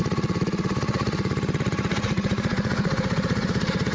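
Stage 3 Predator 212 single-cylinder four-stroke engine on a Coleman CT100U minibike idling steadily, with an even, rapid exhaust pulse through the stock-style muffler.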